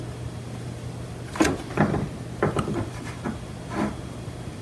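A handful of faint taps and scrapes from about one and a half seconds in, as hands handle a phone on a wooden desk and rub down a tempered glass screen protector to push out an air bubble, over a low steady hum.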